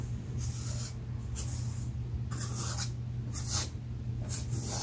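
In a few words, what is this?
paintbrush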